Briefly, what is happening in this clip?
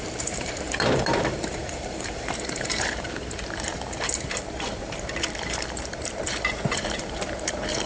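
Wet washed split lentils being tipped and scraped out of a stainless steel bowl into a pot of water, with soft splashing and scattered small clinks.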